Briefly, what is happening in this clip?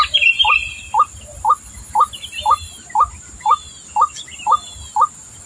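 A white-breasted waterhen calling.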